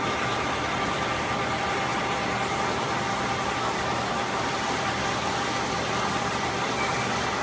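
Aluminium-shell induction melting furnaces running under power: a loud, steady industrial hum and rush with several thin high whining tones held level, while the charge melts.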